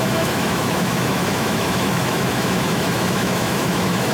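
Steady flight-deck noise of an Airbus A310 airliner on approach: an even rush of airflow and engine drone with a strong low hum, holding level throughout.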